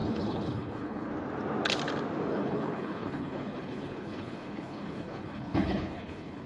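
Wind buffeting the microphone as a steady rushing noise, with one sharp click about two seconds in and a short thump near six seconds.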